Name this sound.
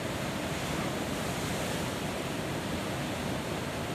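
river rapids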